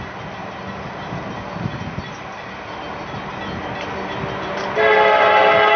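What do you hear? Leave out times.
An approaching train's diesel locomotive.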